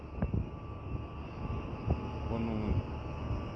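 Steady low machinery drone from the oil-well equipment, with a faint thin whine above it. A few light clicks, and a brief murmur of a voice just before the end.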